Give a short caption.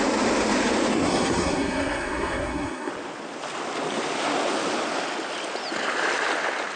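Ocean surf breaking on lava rocks and a black-sand beach.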